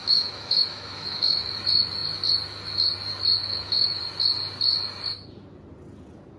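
Recorded cricket chirping from a phone's cat-entertainment video: a steady high trill with about two louder pulses a second, stopping shortly before the end.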